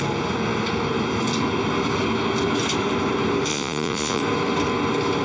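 Steady hum of the International Space Station's cabin fans and equipment, a mix of several constant tones over an even hiss, with a few faint clicks.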